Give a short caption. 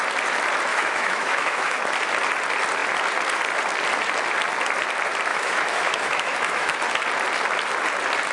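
Concert audience applauding steadily after a choral performance.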